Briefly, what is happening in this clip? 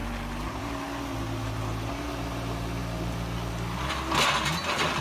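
Engine of a Moffett truck-mounted forklift running.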